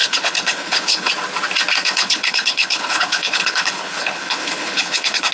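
Hand file scraping along the edge of a freshly milled aluminium block, deburring it. The strokes come quick and short in several runs with brief pauses between them.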